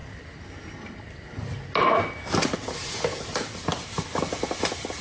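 Granulated sugar being measured out from a paper sugar bag. About one and a half seconds in there is a loud, sudden rustling burst. After it come the crinkle of the paper bag and a run of small ticks as sugar pours into a ceramic measuring cup.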